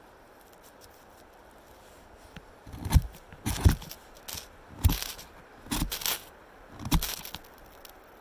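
Knife spine scraped down a ferrocerium rod about five times, short rasping strokes starting about three seconds in, throwing sparks that catch the bark tinder bundle.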